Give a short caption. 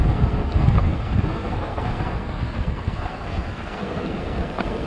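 Wind buffeting the microphone over the rumble of mountain bike tyres rolling on a dry dirt trail, with a few light clicks and rattles from the bike.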